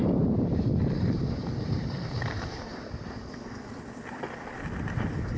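Wind buffeting the microphone, a low rumble that eases off about halfway through and builds again near the end, over the hiss of skis sliding on groomed snow while being towed up a T-bar ski lift.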